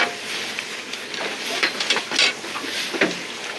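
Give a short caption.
Handling noise: a jacket's fabric rustling against the microphone, with irregular light clicks and knocks over a soft hiss.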